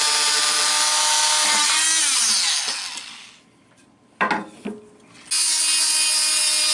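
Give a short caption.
Razor-blade scraper scraping old sealant off a sink's drain flange in short rubbing strokes.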